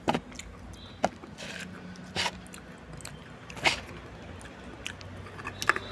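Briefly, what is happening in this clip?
Hard fired red clay being bitten and chewed: pieces of a clay surai water pot crunching and cracking between the teeth in scattered, irregular sharp snaps.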